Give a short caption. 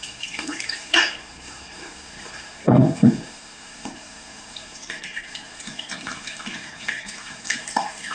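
A wooden spoon clinking and scraping in a glass jar of fermented grated apple mash, with a few sharp knocks.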